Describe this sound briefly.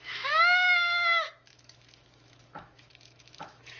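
A serving spoon knocks a few times against a non-stick pot as roasted vegetables and a baked block of feta are tipped in, giving scattered clunks.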